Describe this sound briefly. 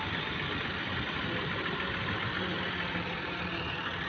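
Massey Ferguson 260 tractor's three-cylinder diesel engine running steadily as it hauls a trolley loaded with soil.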